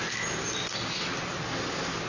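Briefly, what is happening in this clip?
A few light clicks and taps of rubber foam feet being handled and pressed onto the bottom of an MDF speaker enclosure, over a steady low hum.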